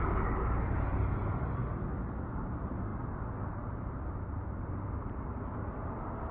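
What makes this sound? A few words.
ambient noise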